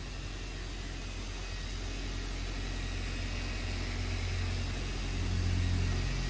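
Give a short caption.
Handheld electric car polisher running steadily with a low hum as its foam pad works over a car's painted bonnet during paint correction before ceramic coating.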